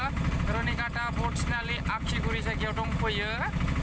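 Engine of a moving vehicle running steadily beneath a voice speaking, heard from inside the vehicle.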